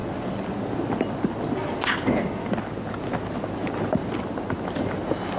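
A horse's hooves stepping: a few scattered, irregular knocks, the sharpest about one and a half seconds in, over a steady low background noise.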